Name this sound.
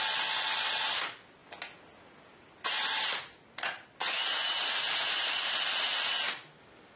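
cordless drill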